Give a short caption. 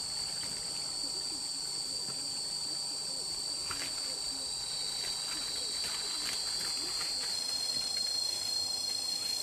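Steady, high-pitched insect chorus.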